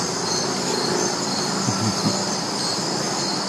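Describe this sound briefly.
Crickets chirping in a steady, high-pitched, evenly pulsing chorus.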